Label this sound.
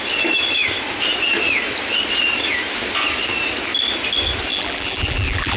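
bird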